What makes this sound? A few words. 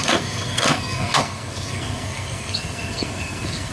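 dog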